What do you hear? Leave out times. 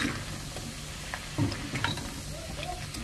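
A holy-basil stir-fry sizzling steadily in a hot pan, with a utensil stirring it.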